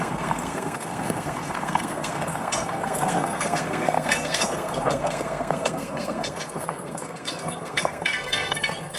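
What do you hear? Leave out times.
A pair of harnessed mules walking on gravel, their hooves clopping, while the tractor tire they drag grinds and scrapes over the gravel.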